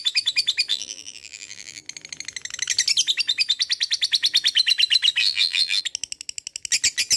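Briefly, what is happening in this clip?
Lovebird giving its long 'ngekek' chatter: long runs of rapid, high, buzzy repeated notes.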